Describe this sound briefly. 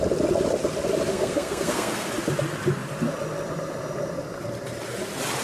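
Underwater sound on a reef: a steady crackling, bubbling rush of water.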